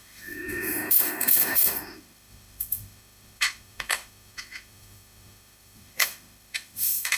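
Plastic parts of a 3D-printed mechanical counter being handled and taken apart: a short scraping rattle with three sharp clicks about half a second in, then a few faint, scattered clicks.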